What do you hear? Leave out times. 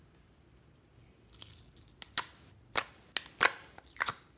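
Soft pink slime squeezed out of a plastic tub by hand.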